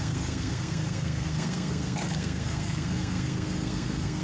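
Steady low engine hum under an even outdoor hiss, with a few faint short clicks about two seconds in.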